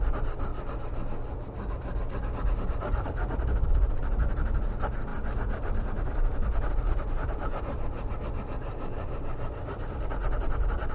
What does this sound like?
Sound effects > Objects / House appliances
OBJWrite-Blue Snowball Microphone Crayon, Writing, Drawing, Scribbling Nicholas Judy TDC
A crayon writing, drawing or scribbling.
Blue-brand, Blue-Snowball, crayon, draw, foley, scribble, write